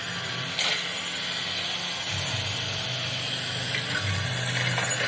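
Radio-controlled toy excavator's small electric motors and plastic gears whirring as its arm lowers and its cab slews round, with one sharp click about half a second in.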